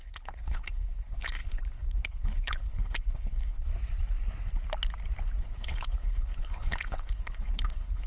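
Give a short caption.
Sea water sloshing and splashing around a swimming dog, heard through a GoPro strapped to her back. It is a steady low rumble with frequent sharp splashes and clicks as she paddles.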